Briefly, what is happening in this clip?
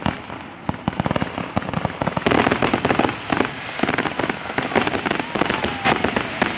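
Fireworks barrage.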